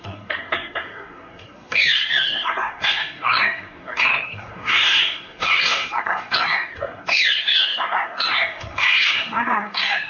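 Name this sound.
parakeet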